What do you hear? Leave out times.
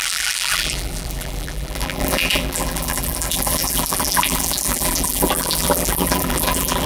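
Kitchen tap running into a stainless steel pot of dried pinto beans in the sink, in two steady stretches, with quieter sloshing and small clinks between them as the beans are rinsed.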